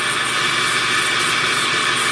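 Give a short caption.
Metal lathe running steadily at about 1400 RPM, spinning a glass test tube in a collet while a scribe is held against the glass to score a cut line.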